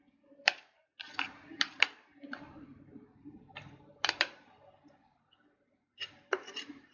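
Irregular sharp clicks, about ten in clusters, of a utensil knocking and scraping against the mixing bowl as thick cake batter is poured into a metal cake tin. A soft low murmur runs between the clicks.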